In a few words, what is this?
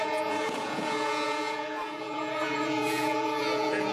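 train horn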